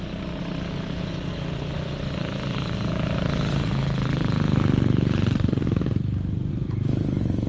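Motorcycle engines running as bikes ride up close by, growing louder to a peak about halfway through and then easing off.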